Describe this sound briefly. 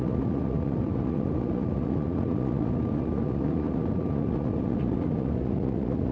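Steady engine and airflow noise inside the cabin of a Sukhoi Superjet 100 airliner with its SaM146 turbofans running.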